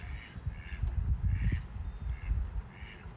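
Mallard ducks quacking faintly in a steady string of short calls, about two a second, over a loud low rumble on the microphone.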